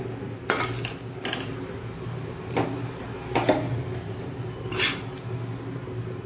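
Metal spoon scraping and clinking against an aluminium pan in about seven separate strokes as the cooked liver fry is scooped out of it. A low steady hum runs underneath.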